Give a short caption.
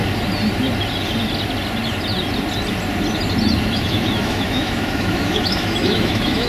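Distant steam locomotive hauling passenger coaches as it approaches.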